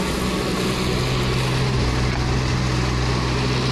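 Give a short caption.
JCB 16C-1 mini excavator's diesel engine running under hydraulic load while it digs.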